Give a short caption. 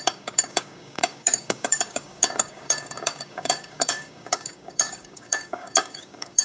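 A spoon stirring liquid in a drinking glass, clinking against the glass wall over and over in a quick, irregular rhythm, each strike leaving a short glassy ring.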